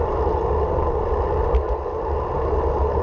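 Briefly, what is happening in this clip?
Steady wind and road rumble while riding.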